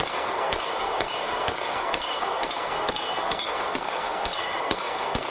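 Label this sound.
pistol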